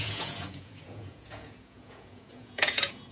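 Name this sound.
running water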